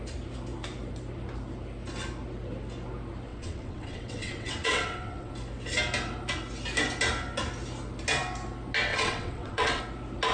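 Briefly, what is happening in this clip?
Metal kitchen tongs clicking and clinking against the nonstick air fryer basket as chicken wings are turned over one by one.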